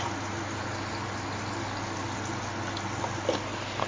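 Green chillies, curry leaves and tempering seeds frying in a little hot oil in a small metal kadai, a steady sizzle with a few light clicks near the start and towards the end.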